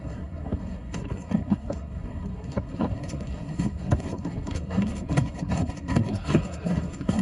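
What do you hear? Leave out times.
Scattered light clicks and rubbing as a harness lap-strap bolt is threaded in by hand at the seat mount, the strap webbing and plastic trim brushing against it.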